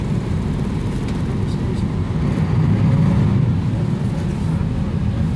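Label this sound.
bus engine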